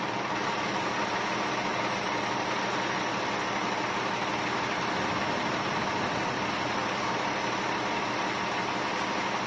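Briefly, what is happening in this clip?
Ready-mix concrete truck's diesel engine idling steadily.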